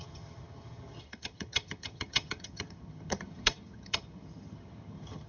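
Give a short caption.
A faint steady hum.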